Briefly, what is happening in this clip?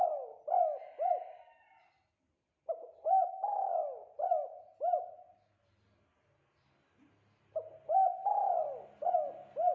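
Spotted dove cooing.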